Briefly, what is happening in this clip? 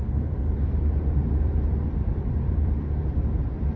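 Car interior noise while driving on a city highway: a steady low engine and road drone whose low hum steps up and down in pitch.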